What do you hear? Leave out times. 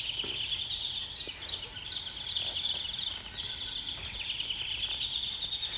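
Forest insect chorus.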